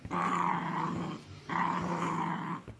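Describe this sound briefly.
An English Mastiff and a Morkie growling in play as they wrestle.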